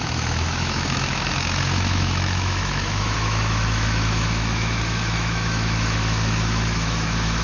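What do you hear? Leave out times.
Tractor diesel engine running steadily under heavy load as it pulls a trolley piled high with sugarcane.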